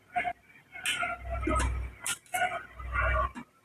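A metal ladle clinking and scraping against a stainless steel pot while stirring and scooping a thin curry. There are several light knocks, and the sharpest clink comes a little past halfway.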